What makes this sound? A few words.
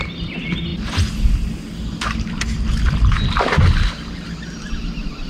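handling knocks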